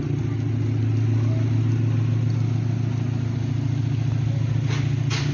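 Subaru Impreza STI's turbocharged flat-four engine running steadily at low revs, freshly given a stage 1 tune with crackles. Two short, sharp snaps come about a second before the end.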